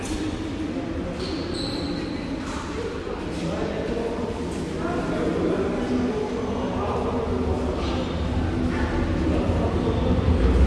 U Moritzplatz, Berlin, Germany - Moritzplatz underground mezzanine
A concrete cavern with tiled pillars that is both a subway for crossing the road and an entrance to the U-Bahn. There are not so many people for rush hour, maybe because of the Covid lockdown-light that currently rules Berlin. Suddenly two girls burst out laughing. They've been hiding from someone and jump out when he passes. I have been here often. It is one of the most inhospitable U-bahn stations in the city. But strangely compelling too.
Deutschland